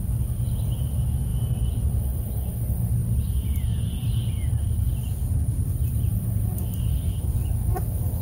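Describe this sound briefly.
Summer pond-side ambience.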